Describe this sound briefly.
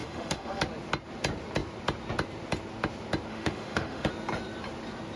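Heavy steel cleaver chopping chicken on a wooden log chopping block.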